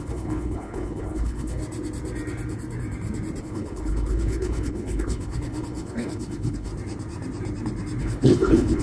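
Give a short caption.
Green coloured pencil scratching steadily on paper, faint, as it shades in an area of a printed map.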